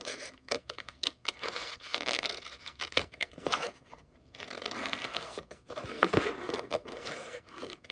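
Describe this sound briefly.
Scissors cutting out a printed waterslide decal from its paper sheet in many short, irregular snips.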